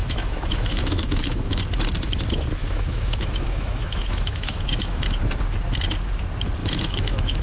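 Wind buffeting a bicycle-mounted action camera's microphone while riding, with the bike rattling over stone paving in frequent short clicks. A faint thin high whine comes in about one and a half seconds in and fades out a couple of seconds later.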